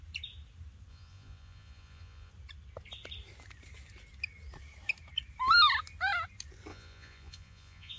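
Two short, high animal calls about five and a half seconds in, each wavering down and up in pitch, over a faint steady low hum and a few faint ticks.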